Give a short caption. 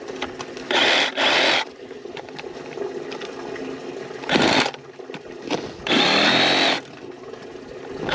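Milwaukee M18 Fuel cordless reciprocating saw cutting a hole into a buried plastic drain pipe. It runs in five bursts.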